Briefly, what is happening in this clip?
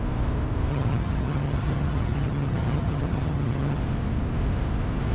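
Steady road noise from a vehicle driving along: a continuous low rumble of tyres and engine with no sudden events.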